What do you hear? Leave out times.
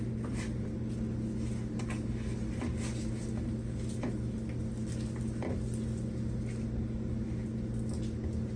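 Gloved hands mixing a soft cream cheese and spinach filling in a bowl, heard as faint scattered handling sounds and a few small knocks, over a steady low hum.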